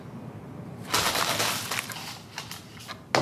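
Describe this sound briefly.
Sheets of lined notepad paper being torn and crumpled, with pen scratches on paper.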